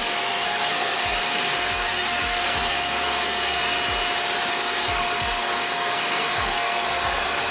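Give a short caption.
RevAir reverse-air hair dryer running steadily, pulling air and hair into its suction tube with a constant rush and a steady whine, as it dries a section of wet hair.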